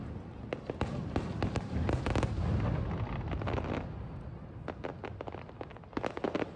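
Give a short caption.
Aerial fireworks bursting.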